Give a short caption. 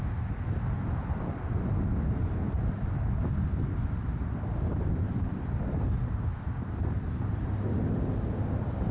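Steady outdoor road-traffic noise: a continuous roar with a heavy, uneven low rumble and no distinct events.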